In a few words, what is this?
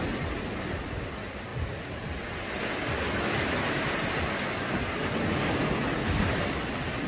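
sea waves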